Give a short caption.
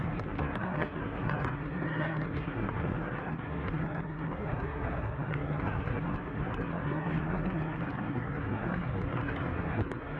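Yamaha TDM motorcycle's parallel-twin engine running at steady road speed, heard under heavy wind noise on the microphone.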